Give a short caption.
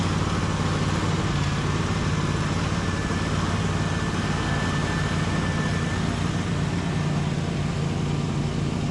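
Small gasoline engine of a piece of lawn equipment running steadily at a constant speed.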